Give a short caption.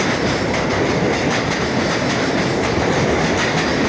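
R46 subway train pulling out of the station and passing close by: a loud, steady running noise with wheel clatter.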